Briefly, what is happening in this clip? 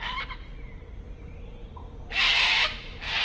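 Laughing kookaburra calling: a few short chuckles.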